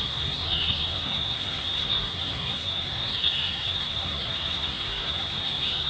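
Steady, high-pitched drone of insects, with two short downward chirps, about half a second in and a few seconds later, over a low outdoor rumble.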